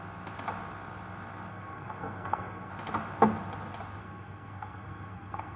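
Clicks from a computer mouse and keyboard: two quick clicks about half a second in, then a cluster of about five between three and four seconds, over faint steady background noise.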